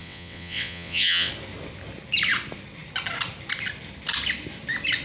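Small pet parrots chirping and squawking: a run of short, sharp calls falling in pitch, about two a second, the loudest about a second in.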